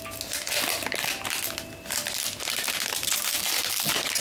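Foil booster pack wrapper crinkling and crackling as it is handled and torn open, in two stretches with a short pause about two seconds in.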